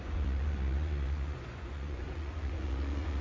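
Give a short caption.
Aluminium Bialetti moka pot on a gas canister stove: a sharp click.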